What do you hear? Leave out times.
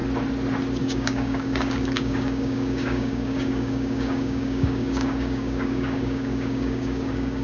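Plastic binder pages holding sleeved trading cards crackle and rustle now and then as they are handled and turned, over a steady hum.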